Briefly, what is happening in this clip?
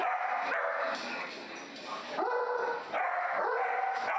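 Dogs barking and yipping repeatedly at a balloon, a Great Dane among them, in a steady run of short, sharp calls.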